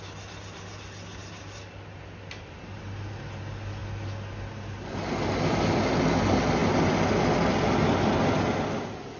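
Workshop machine running with a steady low hum. From about five seconds in, a louder rough grinding noise lasts for about four seconds, then drops back to the hum.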